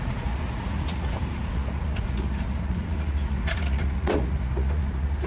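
A steady low mechanical hum, with light metallic clicks and clinks of brass hose fittings being handled, the sharpest about three-quarters of the way through.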